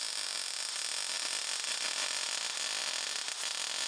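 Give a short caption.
MIG welding arc on a steel tube joint, a loud crackling hiss held in long runs as the bead is laid around the tube.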